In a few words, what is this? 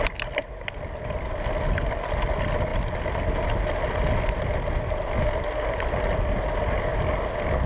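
wind noise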